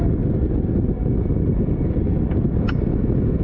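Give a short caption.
Caterham Seven race car at full racing speed, heard from the open cockpit: the engine runs hard under dense wind and road rumble, its note rising again and again as it pulls through the gears. A single sharp click comes late on.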